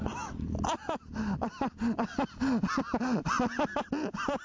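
A person's voice giving a rapid string of short, wordless cries, each rising and falling in pitch, several a second, just after the motorcycle has gone down on the slick concrete.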